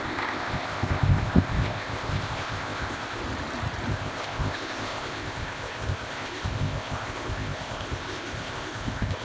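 Fast mountain creek rushing over rocks in white-water rapids, a steady wash of water, with uneven gusts of wind buffeting the microphone.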